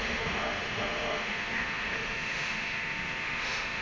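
Steady, loud, even hiss of background noise, with faint voices in the background.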